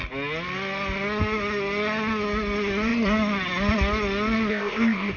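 Dirt bike engine revving up hard, then held at high revs with a wavering pitch and a few brief dips, easing off near the end. Wind rushes over the microphone and low thuds come from the bike hitting ruts.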